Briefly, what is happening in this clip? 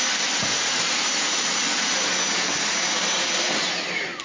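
Dyson V6 Absolute cordless stick vacuum running with its direct drive brush head on a carpet mat: a steady rushing noise with a high whine.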